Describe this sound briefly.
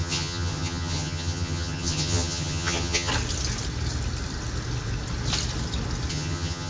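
Water running from a sink faucet as plastic dental impression trays are rinsed under it to wash off Cavicide disinfectant, with a few light clicks as the trays are handled.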